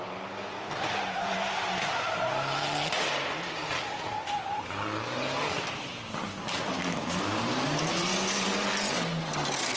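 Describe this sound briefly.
Rally car driven hard on a loose gravel stage, its engine revs climbing and falling again and again through gear changes and lifts, with tyres skidding on the gravel.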